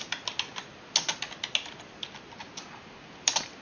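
Typing on a computer keyboard: short runs of keystrokes with pauses between them, and one firmer keystroke near the end.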